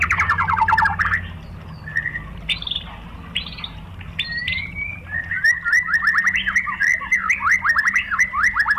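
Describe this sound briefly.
White-rumped shama singing.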